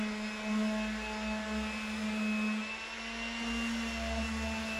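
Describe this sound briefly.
Handheld electric sander running steadily on a wooden board. Its motor gives a steady hum with a faint high whine above it, wavering slightly in pitch as it is pushed over the wood.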